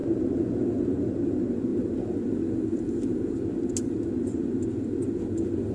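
Steady in-cabin drone of a car driving along a road: tyre and engine noise heard from inside, with faint light ticks starting about two and a half seconds in.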